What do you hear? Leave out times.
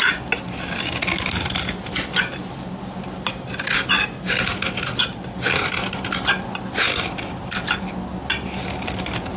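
A knife shaving flakes off an old, dry bar of soap: crisp scraping strokes in quick runs, with brief pauses between them.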